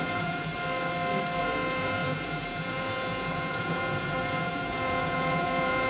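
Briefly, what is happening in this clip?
Milling machine spindle running steadily with a whine of several held tones, a small end mill cutting a bone nut blank clamped in a vise.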